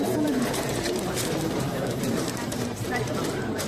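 A pigeon cooing over the murmur of a crowd's voices, with scattered small clicks.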